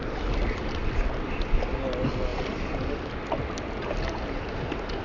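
Spinning reel being cranked to reel in a hooked fish, faint scattered clicks over a steady rush of spillway water and wind.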